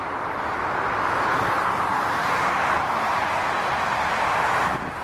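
Steady rushing noise of motorway traffic passing close by, with a brief dip about five seconds in.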